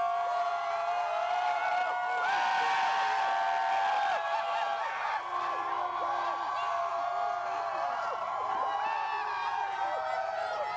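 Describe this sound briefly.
A large crowd cheering and shouting, many voices overlapping without a break, over a steady low hum.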